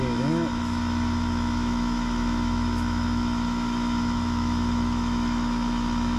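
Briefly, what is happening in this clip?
Air-conditioner condenser starting and running.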